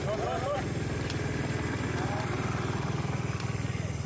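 A small engine running steadily with a low, fast, even pulse, a little louder in the middle. Brief snatches of voices and two sharp clicks are heard over it.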